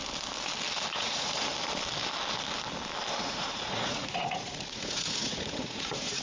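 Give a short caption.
Thick beef steaks fresh off the charcoal embers sizzling with a steady hiss, their surface freshly seared, with a few sharp crackles.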